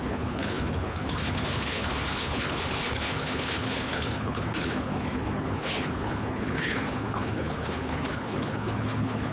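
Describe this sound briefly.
A paintbrush scrubbing brown paint onto a cabinet side that is covered in glued, crumpled paper towel, in long runs of quick back-and-forth strokes.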